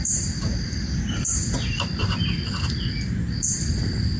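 Insects chirping: a steady high-pitched trill with a sharper chirp three times. A few faint small clicks come near the middle.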